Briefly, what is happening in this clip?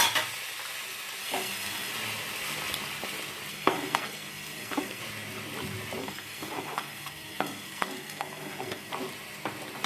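Metal spoon stirring and scraping in a metal pot of egg curry, with many clinks and scrapes against the pot, a few of them loud, over a steady sizzle from the cooking curry.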